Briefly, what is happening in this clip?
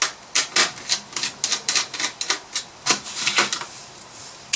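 Irregular sharp clicks and taps of a screwdriver working against the laptop's plastic bottom case.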